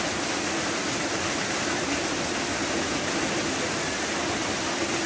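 Small waterfall pouring into a shallow rock pool: a steady, even rush of falling and splashing water.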